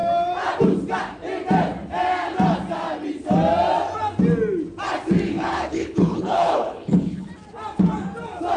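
Marching band bass drums beating a steady pulse, about one beat every 0.8 seconds, under many voices shouting and chanting together.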